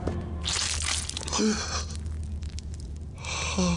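People gasping in shock: a sharp breathy gasp about a second in, a short voiced exclamation, then another breathy gasp near the end.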